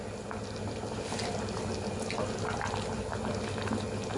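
Vegetable white kurma gravy simmering in an open stainless-steel pressure cooker, bubbling steadily with scattered small pops as a wooden spatula stirs it.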